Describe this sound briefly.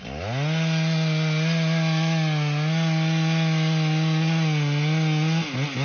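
Large two-stroke chainsaw cutting wood at full throttle with a steady high engine note. Several times the throttle is let off.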